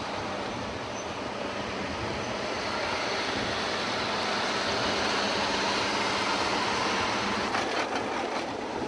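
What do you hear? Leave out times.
Vehicles driving past on a broken, potholed asphalt road: engine and tyre noise swells as each one passes, including a minibus.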